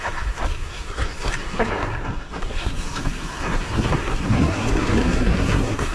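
Mountain bike rolling down a loose, rocky dirt trail: tyres crunching over gravel and stones, with frequent sharp clicks and knocks from the bike rattling over the rocks. A steady low rumble of wind on the camera microphone runs underneath.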